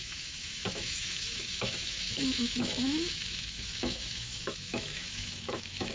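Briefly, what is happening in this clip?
Whole shrimp dropped into hot oil in a frying pan.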